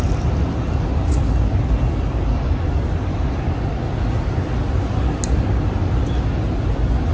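Steady low rumble of city traffic, an even background hum with no single vehicle standing out, and a couple of faint ticks.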